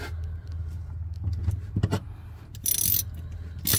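Lock nuts being run down with a wrench onto a boat seat's screw studs: short strokes of metal clicking about a second apart in the second half, over a steady low hum.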